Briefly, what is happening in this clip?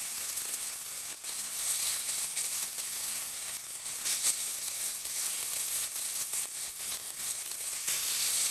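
Dal vada batter sizzling as spoonfuls drop into the cups of a hot, oiled appe pan.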